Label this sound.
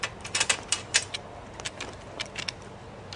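valve parts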